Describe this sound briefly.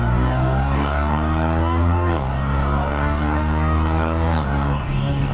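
Sport motorcycle with a loud aftermarket exhaust accelerating hard, the engine note rising through a gear.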